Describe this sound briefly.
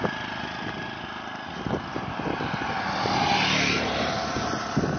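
Wind buffeting the microphone in gusts.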